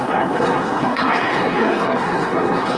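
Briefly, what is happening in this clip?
Indistinct voices on an open football pitch over stadium ambience.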